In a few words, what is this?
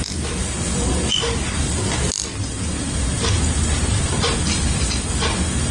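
multimeter probes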